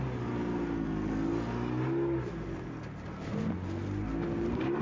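Rock crawling buggy's engine revving up and down in bursts under throttle, with a lull about three seconds in before it picks up again.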